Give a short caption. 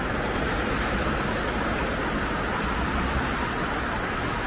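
Busy city-street traffic noise: a steady wash of passing cars with a low rumble.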